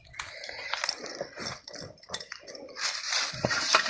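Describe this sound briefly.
Rustling and crackling of dry leaves being handled, with scattered light clicks and knocks against a metal bowl.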